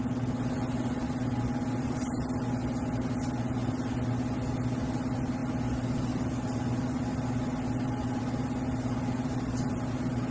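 A steady low hum that does not change, with no other distinct sounds.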